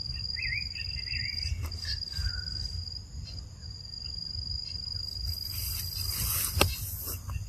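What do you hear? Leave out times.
Insects calling.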